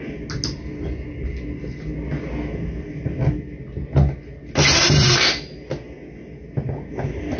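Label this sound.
power drill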